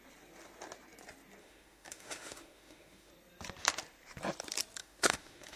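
A cardboard box with foam packing peanuts being handled: rustling and scraping of cardboard and foam, with several sharper, louder scrapes and knocks in the second half.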